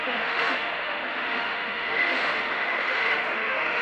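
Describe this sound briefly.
Weak medium-wave AM broadcast on 1422 kHz played through a Sangean ATS-606 portable radio's speaker: steady static and hiss, with faint speech buried in the noise and a faint steady high whistle. The heavy noise is the sign of a weak, distant signal picked up on an indoor loop antenna.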